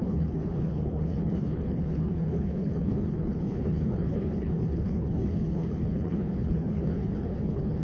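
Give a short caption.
Steady low hum inside the cabin of a Boeing 787 airliner standing still at the gate, even throughout.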